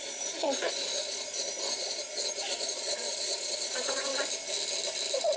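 Small gear motors of two mini sumo robots whining thinly as the robots push against each other, with a couple of short knocks about half a second in.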